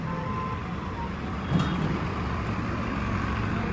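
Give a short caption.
Road traffic running past, with the steady low rumble of vehicle engines, including trucks.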